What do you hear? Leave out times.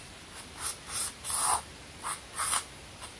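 Pencil sketching on stretched canvas: faint, short scratchy strokes at an irregular pace, about twenty of them.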